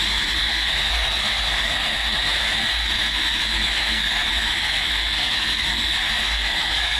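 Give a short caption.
Steady rush of airflow inside a Fox glider's cockpit while it is towed behind a tow plane.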